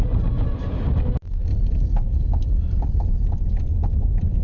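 Car driving on the road, heard from inside the cabin: a loud, steady low rumble of road and engine noise with scattered light clicks. The sound cuts out for an instant about one and a half seconds in.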